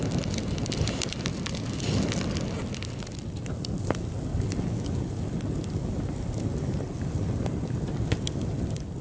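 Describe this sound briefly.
Wood campfire burning, with many small irregular crackles and pops over a steady low rumble.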